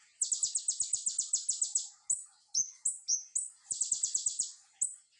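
Male Van Hasselt's sunbird (kolibri ninja) singing: two long, very fast high trills of evenly repeated notes, about eight a second, separated by a few short separate chirps, with a new trill starting near the end.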